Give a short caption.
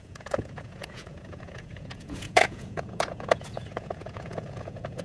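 Scattered clicks, taps and scrapes of hard plastic trim and hand tools as the small plastic compartment in a 1991 Mercedes G-Wagon's centre console is worked loose, over a faint low hum.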